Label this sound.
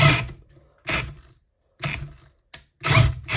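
cordless drill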